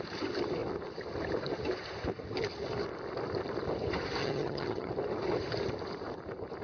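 Oars working the water as an inflatable PVC boat is rowed, with water sloshing against the hull and wind buffeting the microphone. A few short knocks come through, the loudest about a second in.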